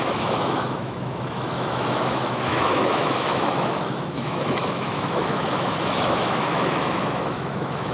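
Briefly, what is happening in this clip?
Wind buffeting the microphone over the wash of choppy lake water.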